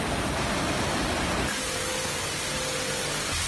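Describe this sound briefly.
Steady rushing noise of a small waterfall pouring into a pond, mixed with falling rain.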